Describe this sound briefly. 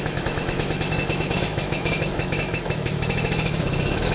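Honda EX5 underbone motorcycle's single-cylinder four-stroke engine running as it rides off at low speed, a steady fast pulse of firing strokes.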